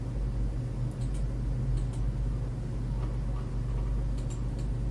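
A few sharp computer mouse clicks, some in quick pairs, over a steady low hum.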